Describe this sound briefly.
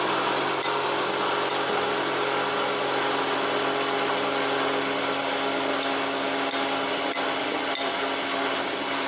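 Balay T-8295 front-loading washing machine: the drum turns with a steady motor hum and a few light clicks.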